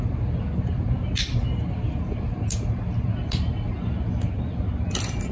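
Sharp clicks and snaps of a small glass vaccine vial's plastic flip-off cap and aluminium crimp seal being pried and torn off by hand: four clicks, the loudest about one and a half seconds in, then a short scraping rasp near the end.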